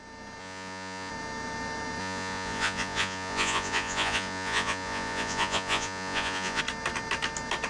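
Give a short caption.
Typing on a computer keyboard: irregular key clicks over a steady electrical hum.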